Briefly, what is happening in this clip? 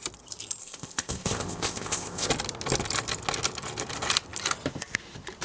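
Keys jangling and light clicks and rattles.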